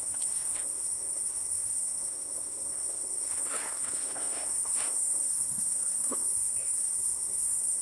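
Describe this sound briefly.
Steady, high-pitched chorus of forest insects, with soft rustling and a few light knocks here and there.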